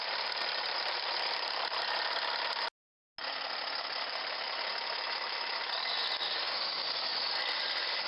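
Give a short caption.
Caterpillar C15 diesel engine of a 2002 Peterbilt 379 idling steadily, heard up close at the open engine bay.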